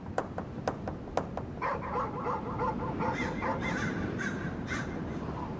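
Crows cawing repeatedly from about two seconds in, over a low rumbling ambience. A run of sharp clicks comes in the first second and a half.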